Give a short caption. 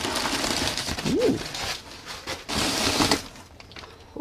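Crumpled newspaper packing being pulled out of a cardboard box, rustling and crinkling in two long spells.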